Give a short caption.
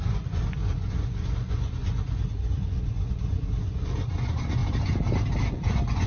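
A cammed Chevrolet Silverado V8 with a Brian Tooley stage 3 camshaft and no catalytic converters, idling steadily.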